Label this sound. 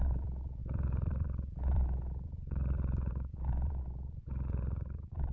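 cat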